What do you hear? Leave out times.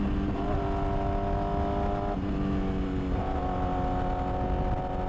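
Motorcycle engine at speed.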